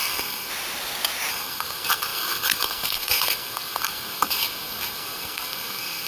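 A cluster of sharp clicks and light taps from small objects being handled, the loudest about two and a half seconds in, over faint room hiss.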